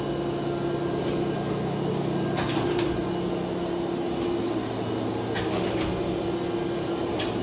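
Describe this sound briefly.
Polar 115 X guillotine paper cutter running with a steady machine hum, broken by scattered sharp clicks and knocks.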